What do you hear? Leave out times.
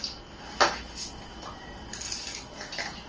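A few light clicks and taps from handling a small jar of edible glitter and its lid.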